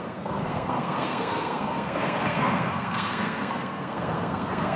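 Roller hockey being played in a sports hall: a steady echoing rumble of play with a couple of sharp knocks, typical of sticks striking the ball.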